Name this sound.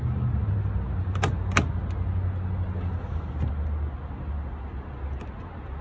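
vehicle engine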